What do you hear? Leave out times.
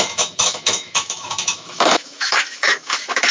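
Irregular metallic clinks, clanks and rattles of sheet-steel stand legs and loose hardware being handled and fitted together.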